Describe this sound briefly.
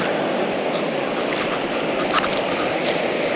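Swift Metolius River water rushing steadily past, with scattered short clicks and splashes.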